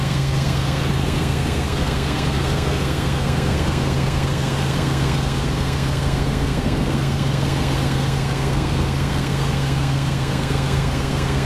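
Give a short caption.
Robinson R44 helicopter in flight, heard from inside the cabin: its piston engine and rotors make a steady, loud drone with a strong low hum that holds unchanged throughout.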